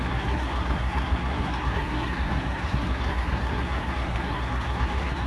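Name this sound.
machine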